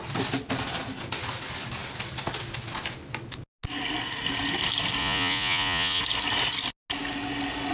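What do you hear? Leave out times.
Bathroom sink being cleaned: a sponge scrubbing the basin and tap water running into it. It comes as a string of short clips that cut off abruptly.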